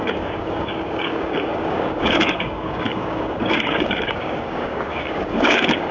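Riding noise from a motor scooter at low speed: wind rushing over the helmet-mounted microphone and road rumble over a faint steady engine hum, with three louder bumps partway through.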